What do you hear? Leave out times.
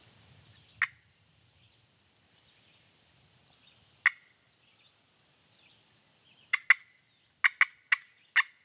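Turkey calling by a hunter: loud, sharp single cutts and short clusters of them.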